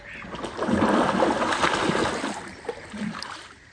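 River water sloshing and swishing close by: a rough hiss that swells about half a second in, holds for a couple of seconds and fades, with a few small splashes.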